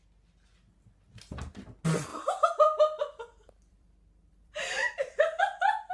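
A person laughing hard in two bouts of quick ha-ha bursts, after a short thump about one and a half seconds in.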